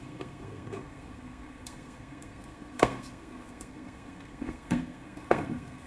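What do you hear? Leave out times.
Several sharp knocks and clinks of hard objects.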